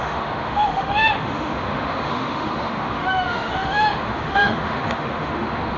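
Domestic geese honking: two short honks about half a second in, then three more between the middle and near the end.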